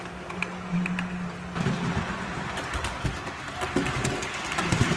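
Model trains running on layout track: a steady motor hum, then from about two seconds in a louder, rougher rolling clatter with many small clicks of wheels over the track.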